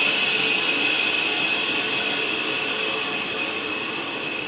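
Three-wheel band saw with 12-inch wheels and a belt drive, running with nothing being cut: a steady whir with a constant high whine, easing slightly toward the end.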